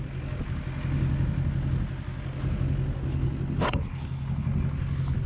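Truck engine idling steadily with a low hum, and one short sharp click about three and a half seconds in.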